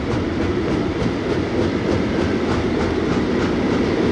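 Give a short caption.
Two-tone Makrofon horn of a Class 185 electric locomotive.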